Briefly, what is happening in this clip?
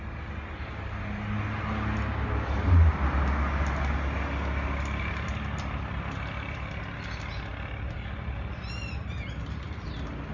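Dogs eating from metal bowls.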